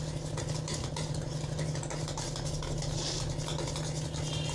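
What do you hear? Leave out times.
Wire whisk beating a thick flour-and-semolina batter in a stainless steel bowl: steady scraping and swishing with irregular clicks of the wires against the bowl.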